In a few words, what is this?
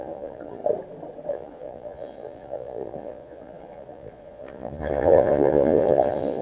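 diver bubbles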